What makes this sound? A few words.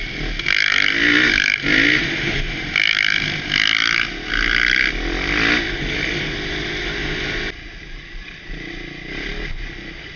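motorcycle engine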